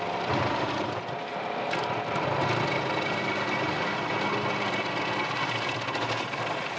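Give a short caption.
Baumalight 3P24 PTO stump grinder's cutter wheel grinding into a tree stump, driven by a John Deere 2038R compact tractor's diesel engine running under load.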